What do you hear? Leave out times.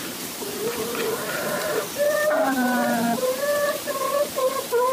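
Domestic hens calling.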